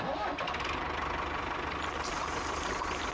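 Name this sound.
small motor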